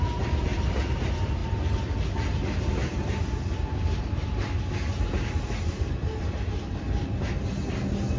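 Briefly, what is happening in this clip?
New York City subway train running through a station.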